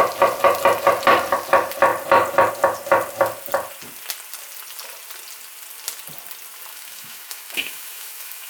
Rodenkirchen, Köln, Deutschland - cologne, rodenkirchen, simple, cooking
Inside the simple company kitchen. The sound of a gas stove ignition followed by the sound of hot oil and mashed vegetable ingreedients.
soundmap nrw - social ambiences and topographic field recordings
Cologne, Germany